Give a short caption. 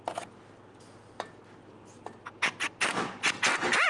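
Socket tool on a long extension working a rusted exhaust flex-pipe flange nut while a wrench holds the bolt. A few scattered clicks.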